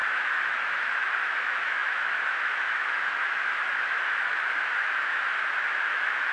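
Steady hiss of a fighter jet's cockpit intercom recording, an even thin static with no voices and no changes.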